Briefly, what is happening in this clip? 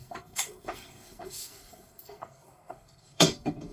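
Knocks and clicks of a removable RV dinette table top being set back onto its pedestal leg and fastened.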